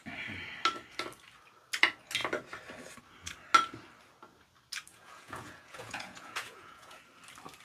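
Eating sounds: irregular clicks of a wooden spoon and chopsticks against a ceramic bowl and food containers, with lettuce leaves rustling as a raw squid wrap is folded, and a bite into the wrap near the end.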